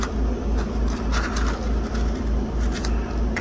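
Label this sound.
DVD case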